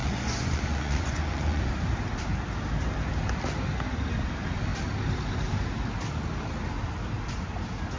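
A car driving on the road: a steady low rumble of engine and tyre noise, with a few faint light knocks.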